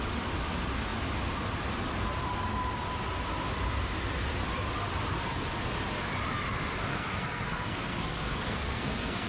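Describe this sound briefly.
Water rushing along an open water slide flume as a rider slides down it, a steady loud wash of water noise.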